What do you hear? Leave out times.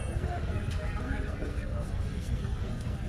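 Busy street ambience: a steady low rumble of road traffic with people talking in the background.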